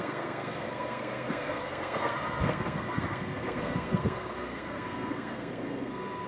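Diesel-electric locomotive (Indonesian CC206) running at a distance, a steady engine rumble with a faint whine. A few low thumps come about two and a half to four and a half seconds in.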